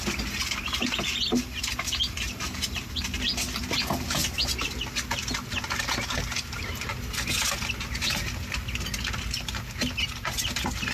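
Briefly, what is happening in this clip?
Young quail in a wire cage giving short calls and peeps, with scattered quick taps and clicks as they peck at metal feed tins and move about. A steady low hum runs underneath.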